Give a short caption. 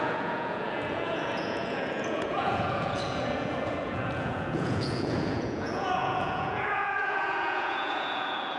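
Indoor futsal game in an echoing sports hall: players' shouts and calls ring around the hall, with occasional thuds of the ball being kicked and bouncing on the hard floor.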